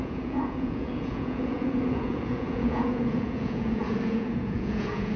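Seoul Line 8 subway train in motion, heard from inside the car: steady wheel and track rumble with a low hum from the GEC Alsthom GTO VVVF traction inverter and motors. The hum dips slightly in pitch near the end.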